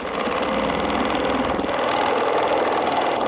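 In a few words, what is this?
sewing machine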